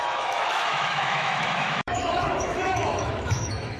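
Live sound from a basketball game in a gym: a basketball bouncing on the hardwood and players moving, over steady crowd chatter that echoes in the hall. About halfway through the sound drops out for an instant where the footage cuts to another game.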